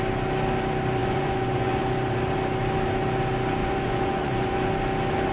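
Car engine and tyre noise at a steady cruising speed, heard from inside the car, with an even engine hum that holds one pitch.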